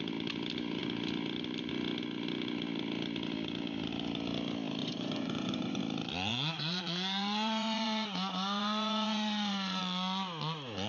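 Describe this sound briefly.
Two-stroke chainsaw running steadily while felling sengon trees.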